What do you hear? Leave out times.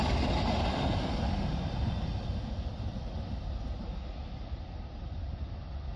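Freight train wagons rolling past with a low rumble and wheels clacking over the rail joints.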